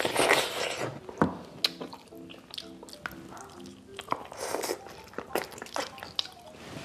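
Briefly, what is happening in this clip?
Close-up eating sounds of a person biting and chewing braised pork feet off the bone.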